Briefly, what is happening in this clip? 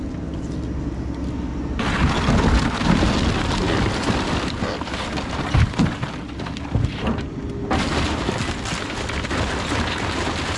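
Takeuchi TB2150 excavator's diesel engine running under hydraulic load as its bucket and thumb tear into a wooden house.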